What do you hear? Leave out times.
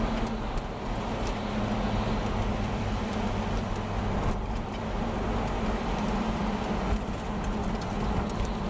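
Car engine and tyre noise heard from inside the car while driving on a wet road. The engine hum is steady, its pitch shifting up and down a few times as the car speeds up and slows.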